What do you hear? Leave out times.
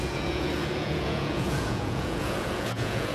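Stunt motorcycle engines running in a loud, continuous din.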